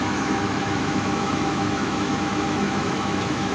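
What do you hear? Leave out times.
A steady, unchanging hum made of several held tones, like a machine drone, with no rhythm or breaks.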